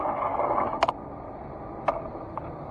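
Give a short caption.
Wheels rolling along a concrete sidewalk: a steady rumble with a few sharp clacks.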